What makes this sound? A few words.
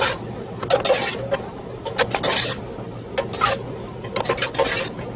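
skillet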